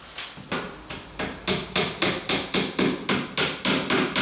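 A hammer striking in quick, even blows, about four a second, some sixteen in a row. The first few are lighter and the rest are strong.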